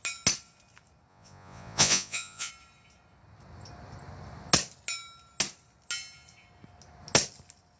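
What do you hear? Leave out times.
Two suppressed Browning Buck Mark .22 pistols firing subsonic rounds, giving sharp cracks.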